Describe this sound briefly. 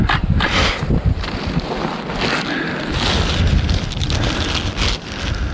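Plastic bag crinkling and rustling as it is handled and opened, with wind rumbling on the microphone.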